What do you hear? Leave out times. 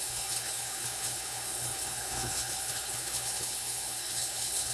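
A bench belt grinder and a cordless drill run together as the drill spins a metal airgun part against the sanding belt. It is a steady motor hum with a steady tone and a slow pulsing beat.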